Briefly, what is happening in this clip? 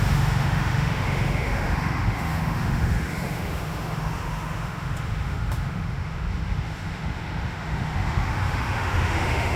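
Passing road traffic: several vehicles go by one after another, each swelling and fading over a steady low rumble.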